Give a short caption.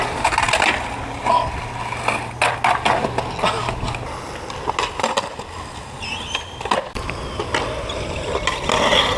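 Skateboard ridden on concrete.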